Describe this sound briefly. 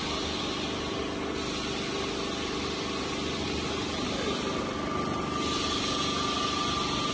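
Hydraulic power unit running steadily with a steady hum, pumping oil through the hose to a two-stage hydraulic rescue ram as it extends against a load cell.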